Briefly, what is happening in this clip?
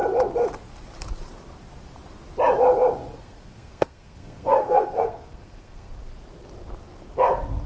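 An animal calling in four short bouts of quick, pitched barks or calls.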